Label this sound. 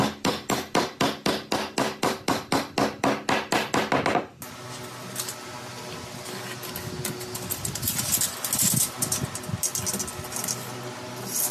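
hammer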